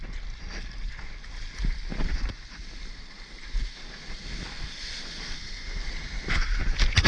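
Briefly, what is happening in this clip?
Seawater rushing and splashing around a soft-top surfboard and a GoPro held close in the surf, with sharp splashes throughout.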